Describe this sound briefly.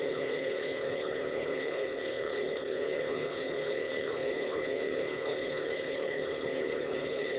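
Sevylor 12V dual-cylinder high-pressure electric air pump running steadily, inflating an inflatable kayak's side tube in its first, high-volume stage. A constant motor hum with a steady high whine over it.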